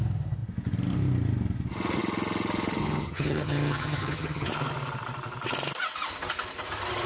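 Motorcycle engines running and revving in a string of short clips cut together, the sound changing abruptly every few seconds.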